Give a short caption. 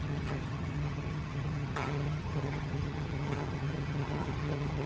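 Steady low rumble of a commercial kitchen, with scattered knocks of a long utensil against a large steel pot as a sauce is stirred.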